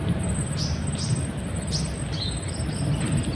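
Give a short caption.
Stream-side ambience: an insect, a cricket-like chirper, trilling in a fast, even, high-pitched pulse throughout.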